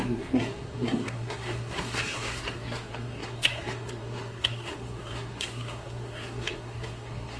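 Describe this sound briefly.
A person chewing a mouthful of raw, thick-walled Stocky Golden Roaster sweet pepper, with crisp scattered crunches.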